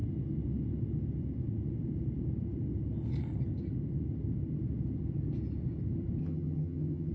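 Steady low rumble of jet airliner cabin noise in flight, engines and airflow heard from inside the cabin, with a brief noise about three seconds in.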